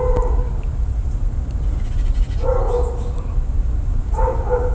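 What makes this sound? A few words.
animal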